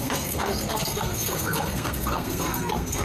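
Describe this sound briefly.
Hooves of a pair of carriage horses clip-clopping on asphalt as they pull a carriage past.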